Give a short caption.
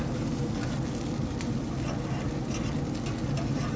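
Pellet smoker running with a steady hum, with a few sharp clinks of a metal spatula against the grill grate as the meat is lifted off.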